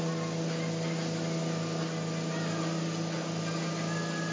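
Speedboat engine running steadily at towing speed, an unchanging drone, over a steady rush of water from the boat's wake.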